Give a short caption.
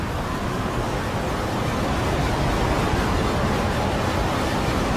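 Many logo-clip soundtracks layered on top of one another, blurred into a loud, steady wall of noise with no distinct sound standing out.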